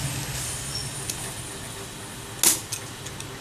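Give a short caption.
Red-handled cutting pliers snipping off bits of a copier's ADF part to thin it, each cut a sharp snap.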